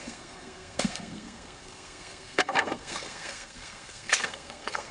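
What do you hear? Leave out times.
Dry wooden sticks knocking and clattering against each other as they are gathered and laid down for a fire: about half a dozen sharp, irregular knocks.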